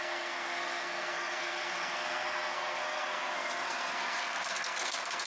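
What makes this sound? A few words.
hammer mill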